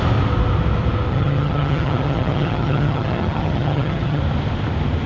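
Steady rumble of city traffic and a suburban electric train running over a railway viaduct, with a faint whine that dies away about two seconds in.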